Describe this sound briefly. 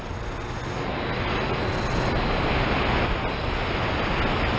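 Wind rushing over a helmet-mounted microphone at riding speed, with a Triumph Street Triple's inline-three engine running underneath.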